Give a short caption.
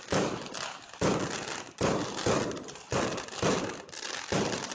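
Fireworks going off in rapid succession.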